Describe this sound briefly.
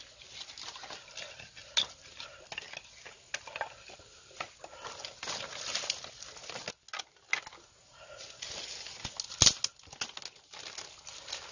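Dry sticks and twigs being handled, snapped and laid on stones, with the crinkle of dry leaves.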